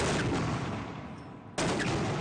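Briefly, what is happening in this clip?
Mortar rounds fired in rapid succession.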